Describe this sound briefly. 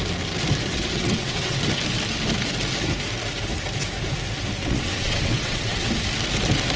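Heavy rain pelting the roof and windshield of a 2011 Infiniti EX35, heard from inside the cabin, over the steady low noise of tyres on a wet road.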